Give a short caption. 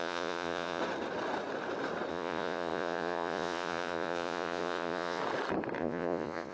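Steady, dense rumbling noise of wind buffeting the microphone of a handheld camera in snowy high-mountain footage.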